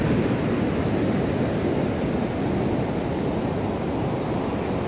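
Ocean surf washing onto a sandy beach, mixed with wind noise on the microphone: a steady, even low rush.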